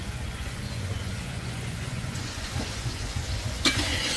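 Leftover sauce sizzling in a wok over a wood fire, a steady rain-like hiss. About four seconds in comes a sharp knock, as a plate of food is set down on a wooden table.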